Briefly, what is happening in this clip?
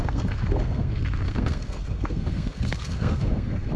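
Wind buffeting the camera microphone while a mountain bike rolls down rocky, dirt singletrack, with a steady rush and a constant clatter of small knocks and rattles from the bike over rough ground. The noise eases off briefly a few times.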